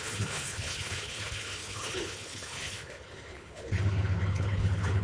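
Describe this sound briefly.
A cloth rubbing over a foam-covered glass window pane as it is wiped clean, a soft hissing rub with a few knocks.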